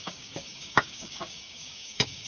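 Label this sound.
hammer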